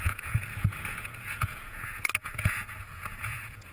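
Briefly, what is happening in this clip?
Snowboard riding through deep powder snow: a hissing swoosh that swells and fades with each turn, over a low rumble, with several sharp knocks along the way.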